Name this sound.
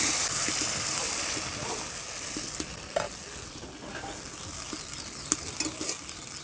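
frying batter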